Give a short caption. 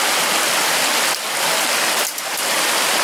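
Shallow, rocky mountain creek rushing over stones in a steady, loud flow of water.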